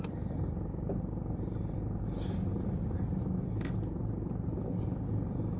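Steady low hum of a car's engine and road noise heard inside the cabin while driving slowly, with a few light clicks.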